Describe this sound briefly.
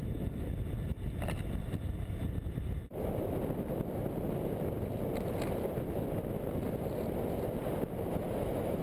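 Steady rush of wind and tyre noise on a bicycle-mounted GoPro's microphone while riding on pavement. The noise changes abruptly several times.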